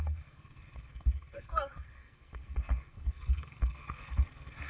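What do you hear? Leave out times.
Wind buffeting the helmet-mounted camera's microphone in irregular low rumbles, over the hiss and scrape of a snowboard sliding on packed snow while towed.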